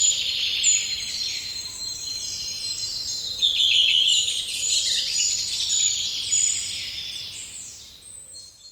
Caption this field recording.
Redwings and other birds on a small bog island with mixed forest.